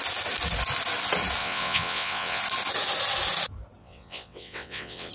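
Pakoras frying in hot oil in a kadai: steady sizzling with many small crackles. The sound cuts off suddenly a little after three and a half seconds, then comes back fainter.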